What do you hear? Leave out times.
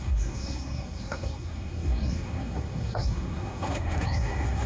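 Birds chirping with repeated high notes.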